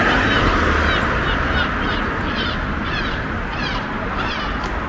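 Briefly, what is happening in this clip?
City road traffic giving a steady hum.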